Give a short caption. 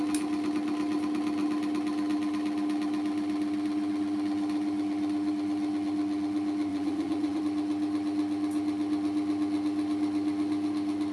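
Steady hum of a small motor with a fast, even pulsing.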